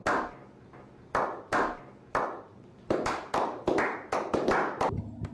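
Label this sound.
impacts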